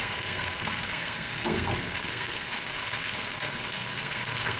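Crumbled lor curd cheese sizzling faintly as it is dry-roasted in a pan and stirred with a silicone spatula, its water almost cooked off. A few sharp clicks come from the stirring, the loudest about one and a half seconds in and three smaller ones in the second half.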